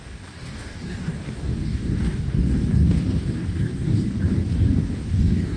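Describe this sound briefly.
Steady rain falling.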